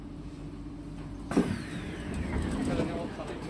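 Train doors of a stopped Kawasaki/Sifang C151A MRT car opening. A steady hum is cut by a sharp thud about one and a half seconds in, followed by a hiss and a sliding sound that falls in pitch as the doors part.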